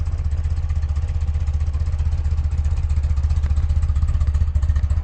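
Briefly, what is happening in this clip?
1982 BMW R100RT's air-cooled flat-twin boxer engine idling steadily with an even exhaust pulse, freshly started from ice cold.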